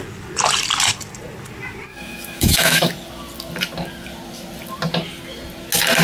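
Metal ladle tipping soaked rice into boiling liquid in a pressure cooker pot and stirring it, heard as three short bursts of scraping and splashing: about a second in, near three seconds, and at the very end.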